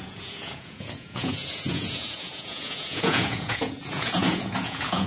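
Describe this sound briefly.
Fully automatic cup mask machine running: a steady clatter of short mechanical knocks and clicks from its moving stations and chain conveyor.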